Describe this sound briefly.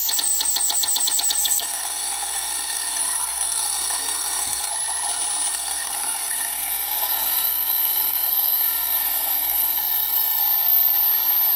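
Homebuilt two-transistor 80-meter regenerative receiver playing band noise through its small speaker: a steady hiss with a thin high whistle that wanders in pitch.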